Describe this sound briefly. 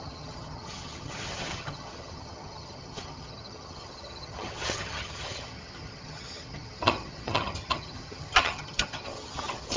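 Metal bar gate rattling and clanking as someone grips it and climbs over it. A few soft scuffs come first.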